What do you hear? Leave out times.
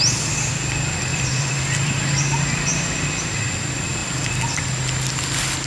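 Forest ambience: a steady low hum and a thin, steady high-pitched tone, with a few faint short bird chirps.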